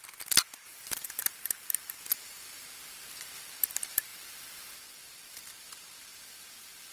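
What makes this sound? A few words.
saucepan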